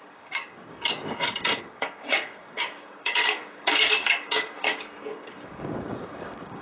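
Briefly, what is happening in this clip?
Ratchet wrench clicking in short, irregular runs while the bolts of a microwave dish antenna's mount are tightened down to lock in its alignment.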